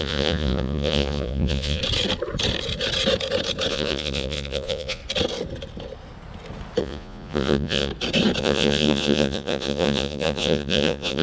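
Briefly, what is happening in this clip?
An ice scraper scraping a glaze of freezing-rain ice off a car's side window glass in repeated quick strokes.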